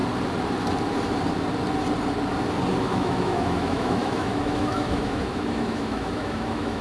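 Mercedes-Benz Citaro G C2 articulated city bus idling at a standstill: a steady engine hum at an unchanging pitch. A short click sounds near the end.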